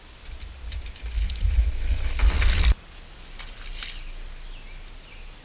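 A mountain bike passing close by, a low rumble with hiss that builds and then cuts off suddenly about two and a half seconds in. Afterwards, quieter trail riding with faint clicks and a few short bird chirps.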